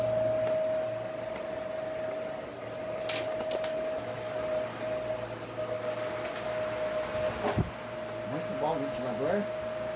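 Philco PVC491PA ten-blade electric fan running, a steady motor hum with a high tone over it. A few clicks and knocks come in the middle as the fan is handled and moved.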